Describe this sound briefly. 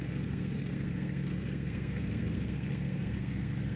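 Ducati Panigale V4 motorcycle's V4 engine being started on the button: a short burst of cranking.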